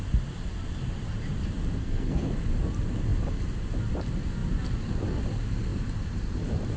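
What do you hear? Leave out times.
Wind buffeting the microphone of a camera carried on a moving Segway Mini Pro: a steady, uneven low rumble.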